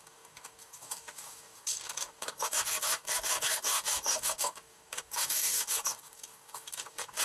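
Cordless drill/driver driving screws into a melamine cabinet board, its motor whining in several short bursts as the screws grind into the board.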